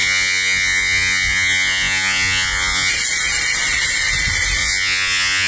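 Small electric angle grinder running at high speed, its disc cutting through a bone lodged in a dog's mouth: a steady high whine with a grinding hiss.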